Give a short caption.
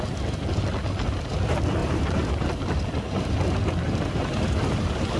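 Wind buffeting the camera microphone of a Yamaha MT-09 motorcycle at road speed, over its three-cylinder engine.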